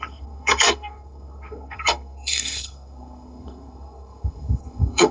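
Small metal clicks and clinks of carriage bolts and nuts being handled and fitted into a steel roll-cage bracket by hand: a few separate sharp ticks, the loudest about half a second in, with a short rustle about two and a half seconds in.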